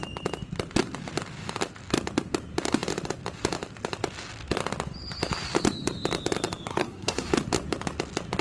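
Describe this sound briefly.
Fireworks finale: aerial shells going off in a dense, unbroken run of bangs and pops.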